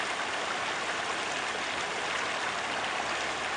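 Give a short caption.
Stream water flowing steadily over rocks, an even rushing wash with no breaks.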